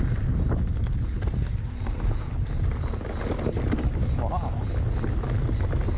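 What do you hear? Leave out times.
Wind rumbling on an action camera's microphone as a mountain bike descends rocky dirt singletrack, with the crunch of tyres on stones and short rattles and clicks from the bike.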